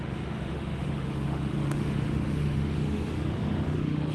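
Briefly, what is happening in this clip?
Steady low rumble of distant road traffic.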